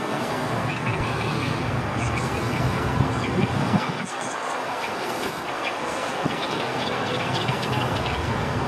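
Birds chirping in short, quick calls again and again over a steady hiss of light rain.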